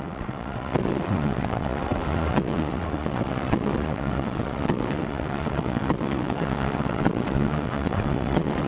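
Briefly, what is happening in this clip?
Many fireworks and firecrackers going off at once all over a city: a continuous, dense crackle of overlapping bangs and pops with no break.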